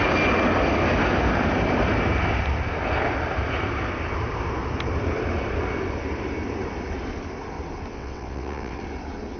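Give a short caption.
Airbus A320-214's twin CFM56-5B turbofan engines at takeoff thrust as the airliner rolls down the runway and lifts off.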